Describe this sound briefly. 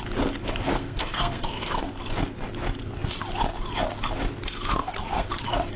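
Close-miked biting and chewing of a block of hard frozen ice: a dense, irregular run of sharp crunches and cracks as pieces are bitten off and ground between the teeth.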